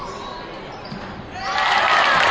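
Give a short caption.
Basketball bouncing on a hardwood gym floor and sneakers squeaking during play.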